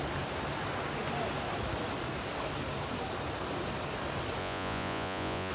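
Steady rushing of the Kapil Dhara waterfall, a small cascade pouring over rock into a pool.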